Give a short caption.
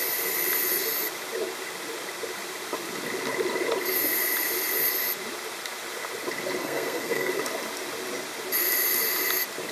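A scuba diver breathing underwater through a regulator.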